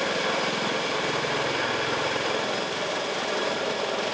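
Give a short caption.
Sikorsky CH-53K King Stallion heavy-lift helicopter in low flight: its three turboshaft engines and main rotor running steadily.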